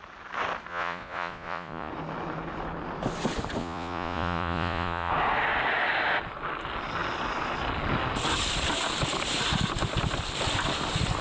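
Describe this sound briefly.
Wind rushing over the microphone and a fat bike's tyres rolling over snow and lake ice. The noise changes abruptly several times.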